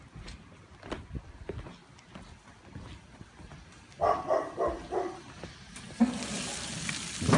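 A dog barks a few times about four seconds in. Then, with the gas grill opened, food starts sizzling on the grates: a steady hiss that sets in about six seconds in and keeps on.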